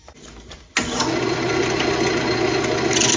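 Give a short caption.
Wood lathe spinning an ambrosia maple bowl blank while a gouge cuts it, a steady scraping, shaving noise over the motor's hum.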